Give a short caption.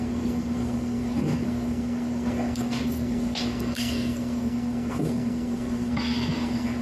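A steady low hum.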